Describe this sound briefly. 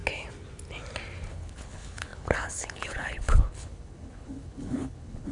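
Close-miked ASMR whispering and mouth sounds.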